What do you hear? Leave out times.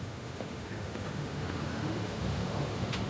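Bánh xèo batter and oil sizzling in a wide wok: a steady crackling hiss with scattered pops.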